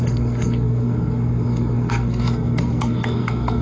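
Serving spoon scooping cracker-topped casserole out of a ceramic baking dish and into a bowl: a scatter of light clicks, scrapes and crackles from the spoon against the dish and the crackers breaking, over a steady low hum.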